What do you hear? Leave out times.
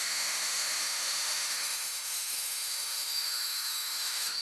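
Angle grinder grinding into the rusted steel rear crossmember of a Toyota Land Cruiser, a loud steady high-pitched grinding.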